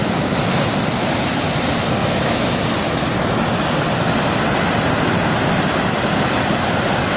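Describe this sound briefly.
Torrent of water gushing from a barrage outlet and crashing over boulders into a rocky river: a steady, loud rush.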